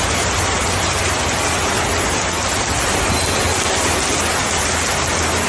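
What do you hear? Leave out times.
Steady rain falling on a roof.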